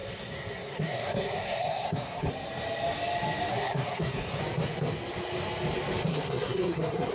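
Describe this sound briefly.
Semboku Rapid Railway 7000 series six-car electric train pulling out of a station: its traction motors whine, rising in pitch as it gathers speed, over the wheels clacking on rail joints as the cars pass.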